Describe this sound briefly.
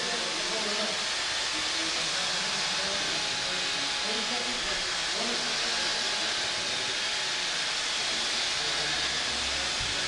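Corded electric drill turning a mixing paddle in a bucket of two-component coating, running steadily without a break.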